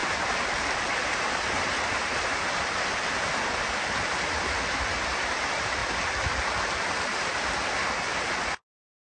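Rushing floodwater in a rain-swollen arroyo, churning around a man lying in the current and washing over the phone: a steady, loud rush of water. It cuts off abruptly about eight and a half seconds in, and a couple of short clicks follow.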